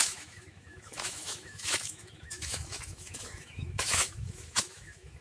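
Footsteps crunching through dry fallen leaf litter, a short crackle about once a second at an uneven pace.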